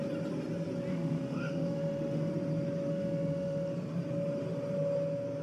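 A steady machine drone with one constant whining tone running over it, holding the same pitch and loudness throughout.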